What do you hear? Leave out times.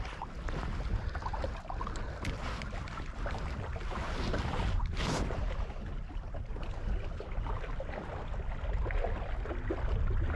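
Wind on the microphone and small waves lapping at a fishing boat.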